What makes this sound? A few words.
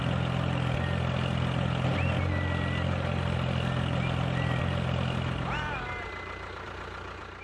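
engine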